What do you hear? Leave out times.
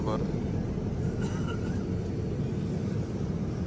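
Steady, deep cabin noise of a Boeing 787 airliner in cruise flight: even engine and airflow rush heard from a passenger seat, with faint voices in the cabin now and then.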